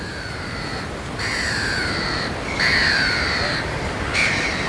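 Gulls calling faintly: four drawn-out calls, each about a second long and falling in pitch, the last one shorter.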